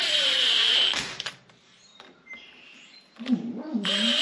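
Cordless impact tool hammering on a power steering pump's bolts: one run of about a second, a pause, then a second short run near the end that rises in pitch.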